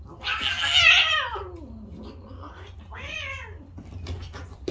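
A cat meowing: one loud, long yowl that falls in pitch, then a shorter meow about two seconds later. A few light knocks follow near the end.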